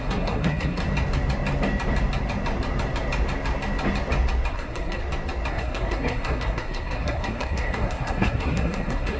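A train's diesel engine runs steadily under way, with a constant low hum and the running noise of the train along the rails.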